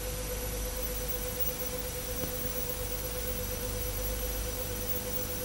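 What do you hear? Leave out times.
A steady electrical hum with a faint high whine above it, over even hiss, unchanging throughout: a bare signal tone with no recorded sound behind it.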